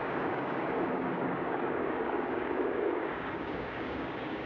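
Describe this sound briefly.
Kärcher rollover car wash at work, heard from inside the car.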